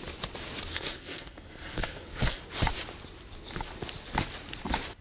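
Nylon tent fabric rustling and being handled at the corner of an ice-fishing tent as it is fastened down, with scattered clicks and three sharp knocks about two to three seconds in. The sound cuts off suddenly near the end.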